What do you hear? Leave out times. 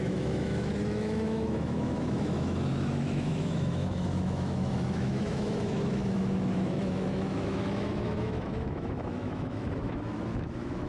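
Honda Gold Wing GL1500's flat-six engine running under load on the move, its pitch climbing and dropping repeatedly as the throttle is worked.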